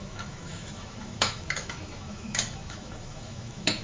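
Mustard seeds popping in hot ghee in a small tadka pan on a gas burner: a few sharp, separate pops about a second apart over a low steady hum. The crackling of the seeds is the sign that the tempering is ready.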